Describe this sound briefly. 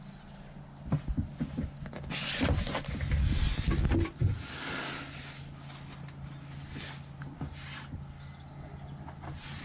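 Handling noise.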